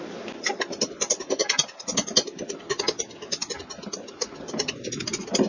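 A metal fork mashing bananas in a stainless steel bowl: rapid, irregular scraping and clinking of metal on metal, starting about half a second in.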